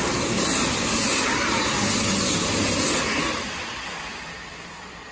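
Two passenger trains passing beneath on adjacent tracks, a Class 159 diesel multiple unit and a Class 450 electric multiple unit, with a steady rumble of wheels on rail that fades away from about three and a half seconds in.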